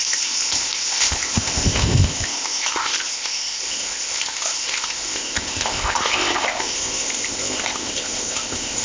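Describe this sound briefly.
Water dripping and trickling from a wet cast net into shallow water, with small splashes and light handling clicks as fish are picked from the mesh.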